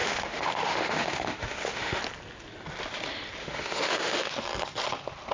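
Bubble wrap and plastic packaging crinkling and crackling as it is pulled away by hand, with a run of sharp crackles near the end.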